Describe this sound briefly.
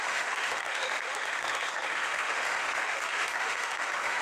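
Concert audience applauding steadily.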